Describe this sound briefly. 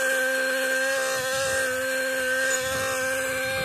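Husqvarna 128R two-stroke petrol brushcutter running steadily.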